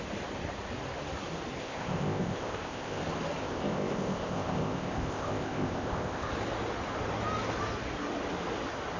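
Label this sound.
river rapids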